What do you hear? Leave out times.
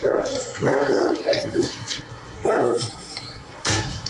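Shelter dogs barking in the kennels: repeated bursts of several barks at a time with short pauses.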